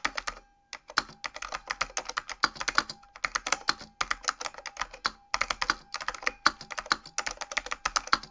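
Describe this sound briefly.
Zenith Data Systems Z-150 XT keyboard with Alps key switches being typed on quickly.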